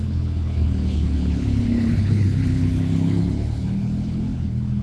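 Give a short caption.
A motor vehicle's engine running close by.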